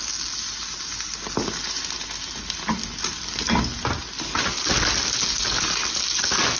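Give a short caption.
Eggs frying in oil in a nonstick pan over a gas burner: a steady sizzle full of small crackles and pops, with the silicone spatula now and then touching the pan.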